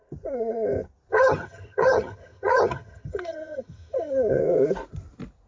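A pet dog barking and whining in turn: a whine, three short sharp barks about two-thirds of a second apart, then two longer whines that fall in pitch. The dog is worked up at the sight of a bear.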